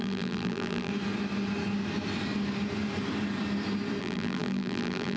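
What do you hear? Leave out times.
Double-stack intermodal container cars of a freight train rolling past. The wheels on the rails make a loud, steady noise with a low hum through it.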